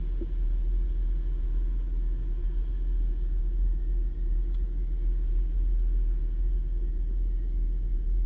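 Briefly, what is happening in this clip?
DB Class 612 diesel tilting railcar heard from on board while running: a steady low rumble of engine and running gear.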